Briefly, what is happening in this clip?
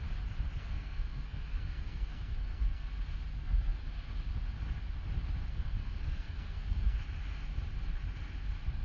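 Motorboat under way at speed: its wake rushing and spraying steadily behind the boat, with heavy wind buffeting on the microphone.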